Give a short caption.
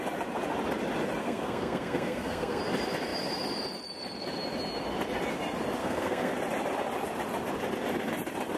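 Freight cars rolling past close by: the steady noise of steel wheels running on rail.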